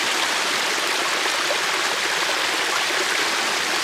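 A small hill stream cascading over a short rocky step, a steady rush of water.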